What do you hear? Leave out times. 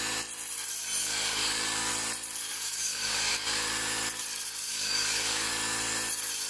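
Small petrol engine of a hand-held wheat harvesting machine running at high speed.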